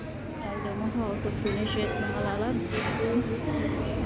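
Restaurant dining-room hubbub: other diners' voices talking, with clinks of cutlery and dishes and a sharp clink about three seconds in.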